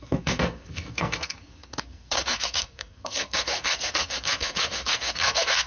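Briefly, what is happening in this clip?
Round file rasping against the edge of a drilled hole in a small metal can, deburring it: two long runs of quick rasping strokes with shorter bouts between, and a few sharp knocks.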